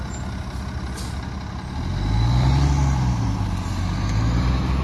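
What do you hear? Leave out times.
City transit bus engine running.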